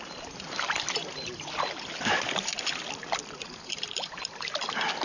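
Water splashing and trickling with many irregular small clicks and knocks, as a freshly landed rainbow trout is handled at the water's edge.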